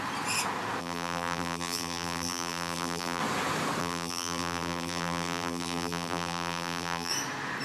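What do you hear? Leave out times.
Rainbow lorikeets giving short, high screeching chirps, many in quick succession through the first two-thirds, over steady urban traffic noise.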